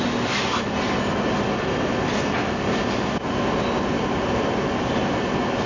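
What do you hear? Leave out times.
Steady machinery noise of a porcelain factory floor.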